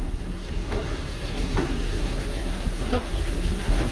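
Passenger train rolling slowly with a steady low rumble and sharp wheel clacks over the rail joints, four of them about a second apart.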